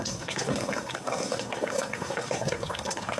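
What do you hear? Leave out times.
Sardine curry in red chili gravy simmering in a pot: faint bubbling with many small irregular pops.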